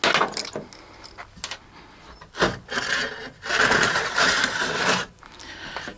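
A caught speckled trout flopping and being handled on a plastic-lined truck tailgate and measuring board: a sharp slap about a quarter second in, another near three seconds, then a second or so of scraping and rubbing.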